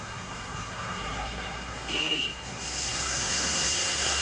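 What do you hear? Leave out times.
Roadside street ambience.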